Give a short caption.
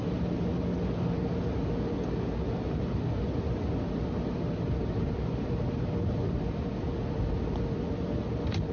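Automatic car wash heard from inside the car: a steady rush of water spray over a machinery hum.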